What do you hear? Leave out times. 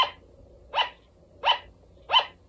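Sugar glider barking.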